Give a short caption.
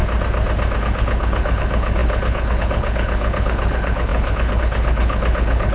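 Old diesel truck engine running loudly at a steady, unchanging speed.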